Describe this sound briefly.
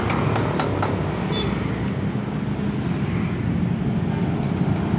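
Motor vehicles, mostly motorcycles, running and passing by, their engine noise swelling and fading several times, with indistinct voices and a few sharp clicks.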